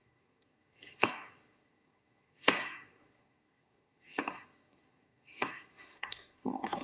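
A kitchen knife chopping a small zucchini into discs: four separate chops about a second and a half apart, then a few quicker, lighter ones near the end.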